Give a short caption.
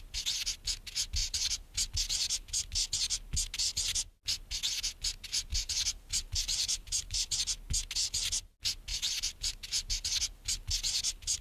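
Marker scribbling on a whiteboard.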